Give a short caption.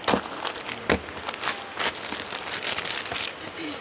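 Plastic-wrapped packets of leggings being slapped down and handled on a shop counter.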